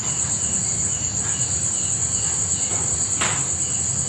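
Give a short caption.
Night insects trilling in one continuous high-pitched drone.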